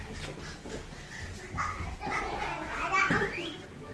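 A toddler vocalizing while playing: a few short wordless cries and calls, with a rising squeal near the end.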